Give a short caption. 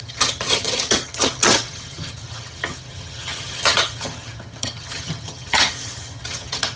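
Cardboard shipping box being cut open along its packing tape with scissors and its flaps and packing handled.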